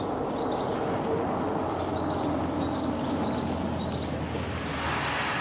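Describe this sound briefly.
A bird chirping over and over while a car approaches, its engine and tyre noise growing steadily louder.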